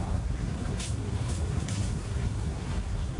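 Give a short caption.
Steady low rumble of wind buffeting the microphone.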